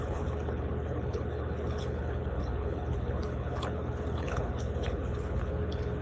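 A person chewing food close to the microphone, with small scattered clicks, over a steady low hum.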